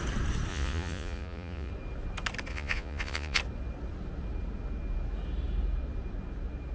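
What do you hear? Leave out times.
Outdoor city ambience.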